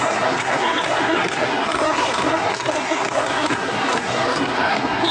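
Echoing handball game noise in a sports hall: sharp knocks on an even beat of about two a second, with voices underneath and a high steady tone coming in near the end.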